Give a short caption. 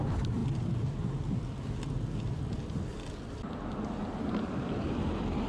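Riding noise from a gravel bike.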